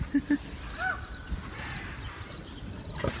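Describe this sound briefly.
Lion and tigers growling at each other in short bouts.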